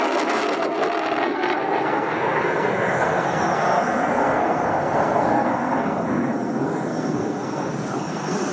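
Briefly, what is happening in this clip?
Boeing F/A-18F Super Hornet's twin General Electric F414 turbofans, loud jet noise as the fighter flies past.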